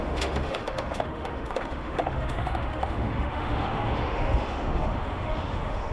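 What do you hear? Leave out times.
City street ambience.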